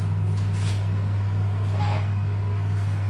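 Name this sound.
hum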